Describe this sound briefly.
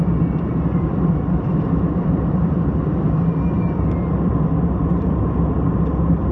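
Steady, loud airliner cabin noise in flight: the constant rumble and rush of engines and airflow.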